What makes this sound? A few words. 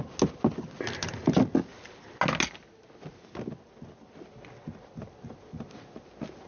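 ratcheting wrench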